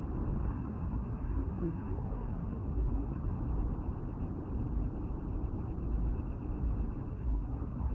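Steady low rumble of city road traffic at a wide multi-lane street, heard on a phone microphone, without distinct events.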